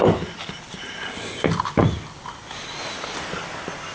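Metal brake caliper parts knocking on a wooden tabletop as they are handled and set down: two knocks just after the start and two more about one and a half seconds in.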